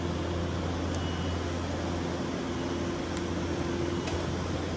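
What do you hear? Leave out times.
Steady low hum over a constant rumbling background, typical of city and station machinery ambience, with a few faint ticks.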